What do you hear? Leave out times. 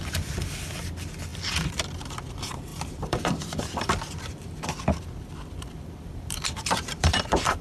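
Paper and cardstock being handled on a craft table: rustling, sliding and light tapping as sheets are moved and pressed down.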